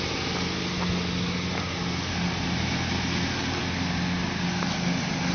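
Steady low mechanical hum of a motor or engine running.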